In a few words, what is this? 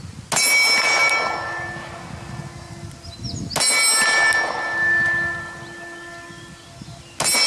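steel target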